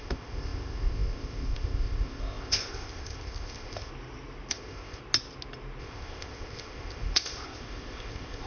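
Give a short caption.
Plastic shrink-wrap on a small cardboard box being picked at and torn off by hand: scattered crinkles, rips and clicks over a steady low rumble.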